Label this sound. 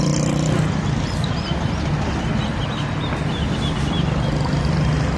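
vehicle engine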